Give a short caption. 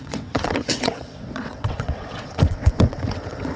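Knocks, clicks and scraping of a door being opened and stepped through.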